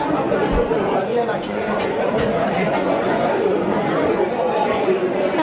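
Crowded restaurant dining room full of overlapping conversation from many diners and staff, a steady hubbub of chatter.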